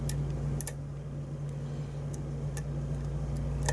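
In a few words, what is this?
lock pick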